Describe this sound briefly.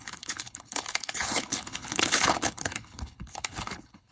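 Foil wrapper of a Panini Contenders football card pack being torn open and crinkled by hand.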